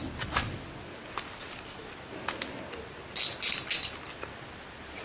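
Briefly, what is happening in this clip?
Hands working a Zebco 11 spincast reel.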